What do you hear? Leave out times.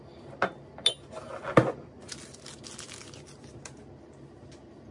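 Paper drip-bag coffee filter being opened and hooked onto a ceramic mug: paper rustling and crinkling.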